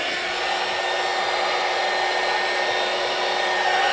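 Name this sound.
heat gun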